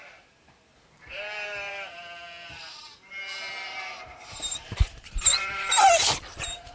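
Sheep bleating several times, with a louder cluster of calls late on and a few sharp knocks near the end.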